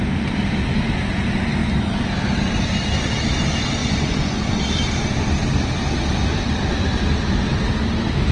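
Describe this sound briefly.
Pushpak Express passenger coach running on the track: a steady rumble of wheels on rails.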